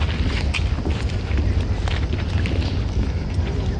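Footsteps walking on a wooden plank bridge deck, over a steady low wind rumble on the microphone.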